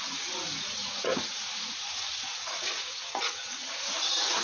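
Pork liver sizzling in hot oil in a wok, just splashed with soy sauce, while a spatula stirs and scrapes the pan. The sizzle holds steady under a few short spatula scrapes and grows louder near the end.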